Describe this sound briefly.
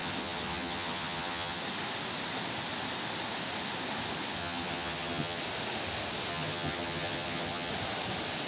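Steady rush of water overflowing the Tai Tam Tuk Reservoir dam's spillways and pouring down the dam face: the reservoir is spilling over after heavy rain.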